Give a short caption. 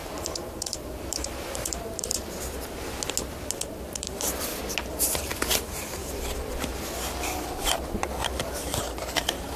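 Plastic Merzy lipstick cases handled close to the microphone.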